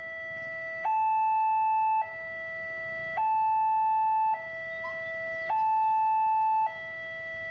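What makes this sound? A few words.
crossing alarm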